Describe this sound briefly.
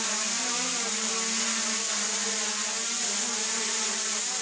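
Homemade quadcopter's four outrunner brushless motors and propellers whirring, strapped down for a PID-controller test.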